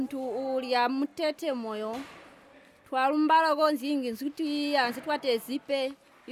Sebungwe River Mouth, Binga, Zimbabwe - This is an important day for women in fishing...
Fenani Muleya, treasurer, also adds on the importance of the new Association for the women.